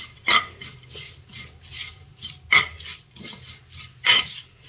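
Metal spoon stirring chopped coriander and spices in a painted clay bowl: three sharp clinks of spoon on bowl, about a second and a half apart, with soft scraping between.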